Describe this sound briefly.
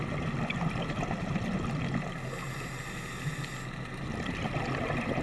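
Scuba regulator breathing heard underwater.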